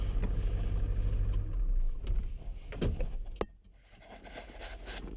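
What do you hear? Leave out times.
The Ford 7.3 Power Stroke diesel of an old OBS Ford pickup idles steadily, heard from inside the cab.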